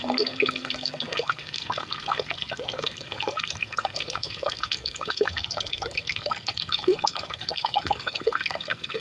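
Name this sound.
water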